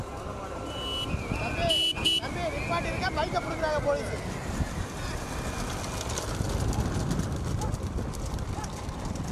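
Steady rumble of motorbike and car engines, with road noise, as vehicles chase racing bullock carts, and men shouting over it. A short high-pitched tone sounds about one to two seconds in.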